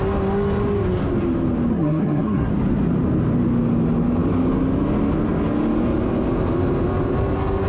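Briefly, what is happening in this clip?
Race truck's engine heard from on board, running hard around a short oval. The engine note climbs on each straight.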